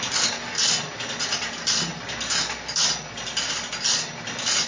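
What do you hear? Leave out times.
Automatic band saw blade sharpening machine at work.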